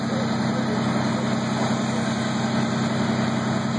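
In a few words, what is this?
horn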